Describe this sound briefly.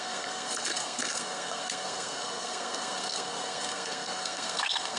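Kitchen knife cutting through cabbage: faint, irregular crisp crunches and clicks, sometimes several in quick succession, over a steady low background hum.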